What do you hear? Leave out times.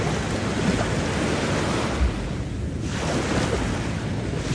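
Ocean surf: waves breaking and washing in.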